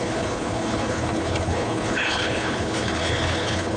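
DVD player's disc drive mechanism working as it tries to load a disc: faint motor whirring and small clicks, with a brief louder mechanical whirr about two seconds in.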